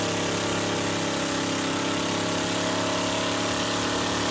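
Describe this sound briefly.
Mud bog buggy's engine at full throttle with its tyres buried in deep mud. It revs up and down a few times, holds at high revs for a long stretch.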